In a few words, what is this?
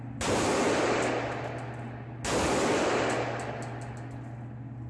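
gunshot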